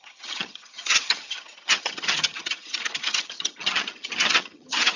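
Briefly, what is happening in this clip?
Paper rustling and crinkling close to a microphone.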